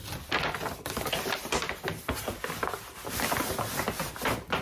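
Stiff paper packaging rustling and crinkling as hands dig into a paper mailer and pull out a folded cotton dress: a run of irregular crackles and scrapes with no steady rhythm.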